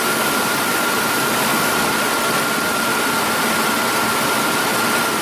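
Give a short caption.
Mazda B3000's 3.0 V6 running at idle with a lean condition and a misfire, under a steady rushing noise.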